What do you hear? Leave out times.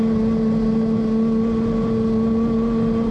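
Zenoah two-stroke gas engine of a Bonzi Sports 47 Skater RC boat running hard, heard from on the boat's deck as a loud, steady high drone.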